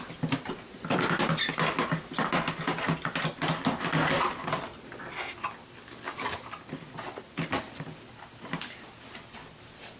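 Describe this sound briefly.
Plastic parts of a Hoover Rewind bagless upright vacuum being handled: the dust cup and filter knocking, clicking and scraping as they are fitted back onto the body.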